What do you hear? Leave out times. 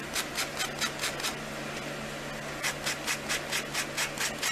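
A worn drywall sanding block rubbed in quick short strokes over a baked polymer clay pendant, sanding gold mica paint off its raised detail.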